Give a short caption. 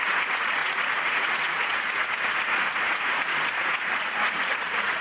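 Audience applauding after a speech ends: dense, steady clapping.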